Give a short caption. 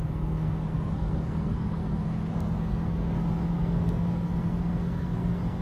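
Mazda CX-3's 2.0-litre, 146-hp four-cylinder engine at full throttle, heard from inside the cabin.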